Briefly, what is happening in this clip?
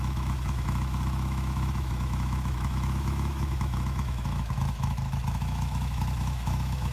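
BSA Gold Star's single-cylinder engine and exhaust idling steadily.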